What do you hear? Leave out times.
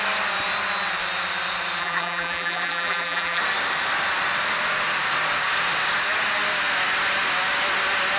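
Quanum Follow Me quadcopter's electric motors and propellers buzzing steadily in flight, with a hissing rush and a pitch that wavers slightly.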